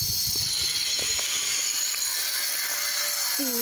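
A steady high-pitched hiss at an even level throughout, with a few low bumps in the first second and a half and a short spoken word near the end.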